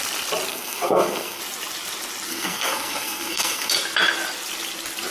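Cooking noise around a clay tagine on a gas stove: a steady soft hiss, two short scrapes near the start, and three quick sharp clicks about three and a half seconds in, like a utensil knocking against the pot.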